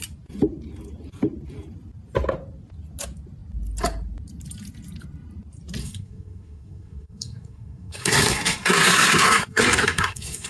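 A few light clinks and taps of glassware and a spoon, as pearls are spooned into a glass cup. Then, about eight seconds in, a louder, noisy stretch of ice and liquid being poured into a blender jug.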